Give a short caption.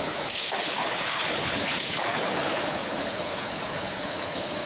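Stainless steel cut-to-length line running, a steady mechanical noise with a thin high whine.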